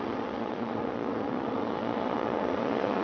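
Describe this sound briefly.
Boeing 787-8 airliner's GEnx-1B turbofan engines at takeoff thrust through the takeoff roll and lift-off: a steady rush of jet noise that grows gradually louder as the aircraft comes closer.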